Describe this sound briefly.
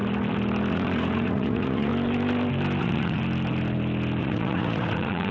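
Ducati motorcycle engine running at speed, its pitch rising as it revs up and falling back again and again with throttle changes and gear shifts.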